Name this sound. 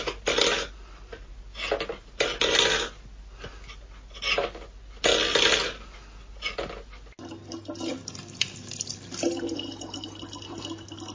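pet bowl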